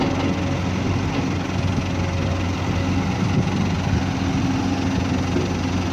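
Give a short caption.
Komatsu PC200 long-reach excavator's diesel engine running steadily, its note shifting for a while as the hydraulics swing and lift the boom.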